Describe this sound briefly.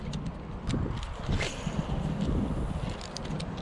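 Wind buffeting the microphone throughout as a constant low rumble.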